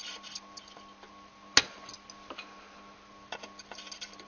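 Light clicks and taps of a soldering iron working along the pins of a surface-mount chip on a circuit board, with one sharp click about one and a half seconds in. A steady hum runs underneath.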